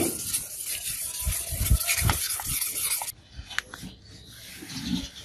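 600-grit sandpaper rubbed by hand back and forth along a steel katana blade: a rasping scrape with a dull knock on each stroke. About three and a half seconds in it cuts off abruptly to faint rubbing of a cloth wiping the blade.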